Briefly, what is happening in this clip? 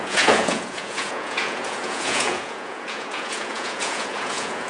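Cardboard carton and plastic wrapping rustling and scraping as a packaged bicycle is pulled out of its shipping box.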